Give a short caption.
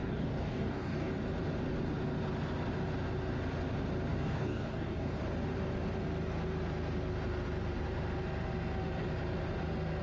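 Adventure motorcycle engine running steadily under way, over a constant haze of wind and road noise.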